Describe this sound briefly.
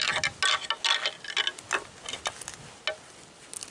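A pair of deer antlers being rattled together.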